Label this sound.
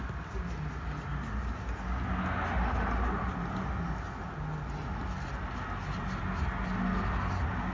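paintbrush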